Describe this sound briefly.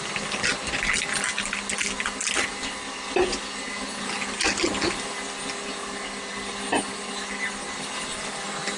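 Electric stand mixer running steadily, whipping egg whites and sugar into a stiff meringue.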